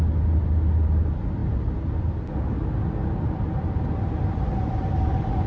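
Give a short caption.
Steady low rumble of road and engine noise heard inside a moving car's cabin.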